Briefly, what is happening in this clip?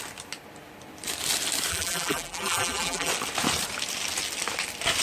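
A plastic mailing package being handled and pulled open, crinkling and rustling.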